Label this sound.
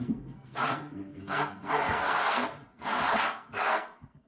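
float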